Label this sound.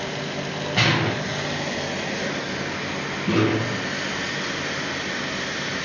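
machinery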